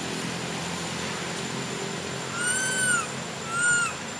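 Young monkey crying: two high, arched coo calls that rise then fall, the first about half a second long and a shorter one about a second later. A steady low rumble runs underneath.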